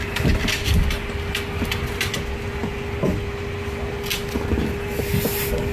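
Basset hound puppy chewing a carrot: scattered sharp clicks and crunches, over a faint steady hum.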